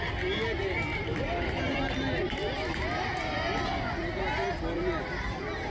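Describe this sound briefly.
A crowd of spectators and players shouting and calling out over one another, many voices at once.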